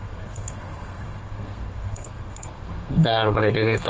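Computer mouse clicking: three quick double clicks spread through the first three seconds. A man's voice starts speaking near the end.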